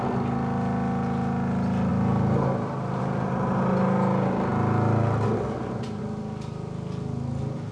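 Low bowed string notes on a large upright string instrument, held as a rich, buzzing drone that swells and fades several times.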